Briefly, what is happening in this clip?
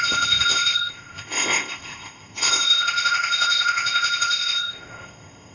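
A phone ringing with a trilling, bell-like telephone ringtone.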